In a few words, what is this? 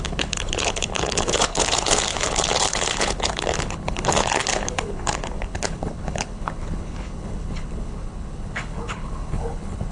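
candy wrapper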